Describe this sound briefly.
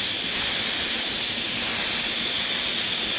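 Steady loud workshop machinery rumble.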